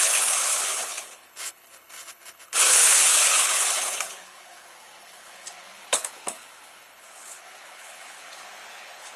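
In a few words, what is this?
chainsaw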